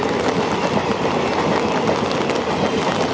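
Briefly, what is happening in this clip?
Indian Railways express passenger coaches rolling past on wet track in the rain.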